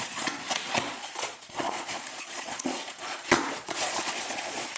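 Cardboard shipping box being torn open by hand: ripping and rustling of the cardboard flaps and tape, with scattered sharp cracks, the loudest about three and a half seconds in.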